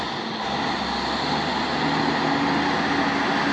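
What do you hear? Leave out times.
Diesel tractor-trailer trucks passing close by, their engines running with a shifting pitch over heavy road noise.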